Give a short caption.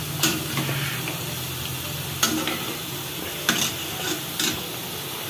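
Kurkure sticks deep-frying in hot oil, with a steady sizzle. A wire-mesh skimmer stirs them, giving several light, irregular metallic taps and clicks.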